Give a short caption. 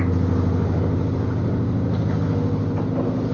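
A narrowboat's engine running steadily while the boat moves along the canal.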